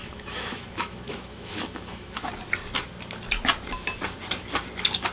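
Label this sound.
person eating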